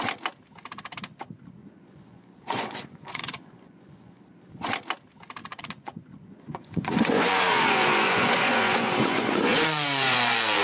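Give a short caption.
Dirt bike engine accelerating hard, its pitch climbing and dropping back at each of several upshifts.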